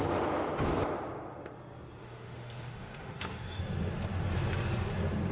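Two sharp gunshots with a short echoing tail, muffled through the booth walls, about a third of a second and half a second in, fired from other lanes of an indoor shooting range. After them a steady low hum runs on under a few light clicks.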